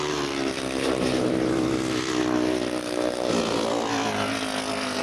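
Solo grasstrack racing motorcycles running at high revs as they race side by side. The engine pitch dips about two-thirds of the way through, as a rider eases off, then climbs again.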